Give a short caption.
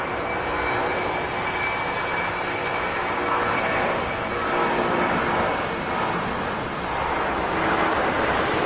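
Boeing 767-300ER jet airliner engines.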